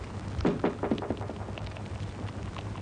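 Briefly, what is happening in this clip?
Irregular crackling clicks and pops, bunched in a few clusters, over a steady low hum.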